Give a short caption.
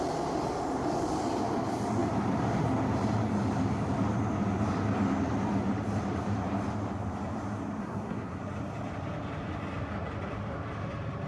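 Cabin noise of an SMRT C151C metro train running through a tunnel: a steady rumble of wheels on rail and running gear, with a steady tone running through it.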